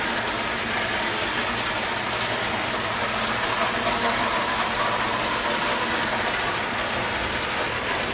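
Toy electric trains running around the track layout, a steady, even mechanical running sound of motors and wheels on the rails.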